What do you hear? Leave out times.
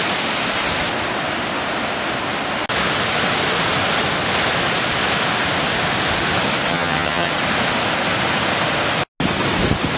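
Steady, loud rush of falling water from the Plitvice Lakes waterfalls, across several spliced clips.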